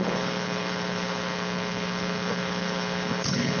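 Steady electrical mains hum with a buzz, carried through the microphone and sound system. A short sharp sound comes near the end, just before a woman's voice starts again.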